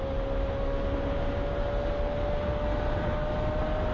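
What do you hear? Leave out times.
Motorcycle engine running under load with heavy wind rush.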